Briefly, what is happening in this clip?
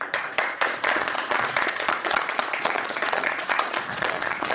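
Congregation applauding.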